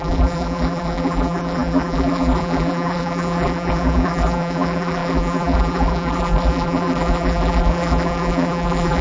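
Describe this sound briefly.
Steady low background rumble, like distant traffic outdoors.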